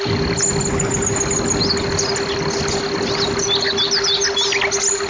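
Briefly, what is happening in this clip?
Orange-headed thrush (anis merah) singing in quick runs of high, rapidly repeated chirps and whistled notes, over a steady low hum and a thin steady high tone from the brainwave-therapy track.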